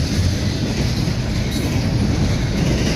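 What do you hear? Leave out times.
Freight train cars rolling past, a steady rumble of steel wheels on rail with clickety-clack over the rail joints.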